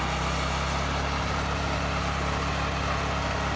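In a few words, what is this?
stump grinder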